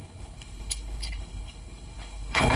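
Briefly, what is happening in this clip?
Small workbench handling sounds: faint scraping and rubbing of a seal pick and rag on rear-shock parts as old seals are picked off and cleaned.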